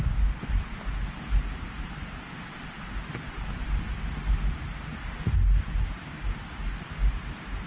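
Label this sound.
wind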